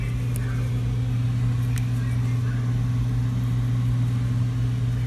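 Steady low hum, with a couple of faint clicks.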